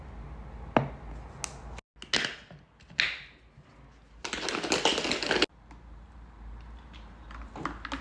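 Close-miked sounds of a protein shake being made in a plastic shaker bottle. An ice cube clinks into the bottle about a second in, and a couple of short sharp sounds follow. Then the closed bottle is shaken for about a second, ice and liquid rattling inside, and the shaking stops abruptly.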